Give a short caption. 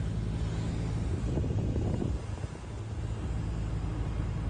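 Steady drone of a single-engine light plane's piston engine and propeller, heard inside the cabin in flight.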